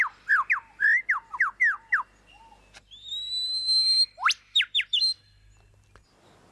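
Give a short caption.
Superb lyrebird singing: a fast run of loud whistled notes that sweep downward.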